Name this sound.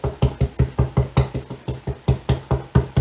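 bottle dabbing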